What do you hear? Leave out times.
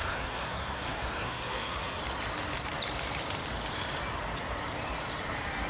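Outdoor ambience: a steady low rumble with scattered short high chirps and whistles of small birds, and a thin high steady tone that comes and goes.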